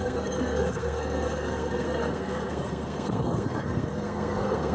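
Tow boat's motor running steadily under way, a steady drone over the rush of the wake churning behind the stern. A brief louder rush comes a little past halfway.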